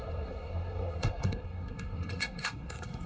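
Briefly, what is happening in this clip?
Several light clicks and knocks of a boxed meal and an aluminium beer can being handled, over the low steady rumble of a moving sleeper-train car.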